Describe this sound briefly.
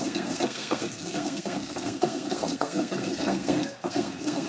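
Kitchen tap running water into a sink, a steady splashing rush with small knocks through it.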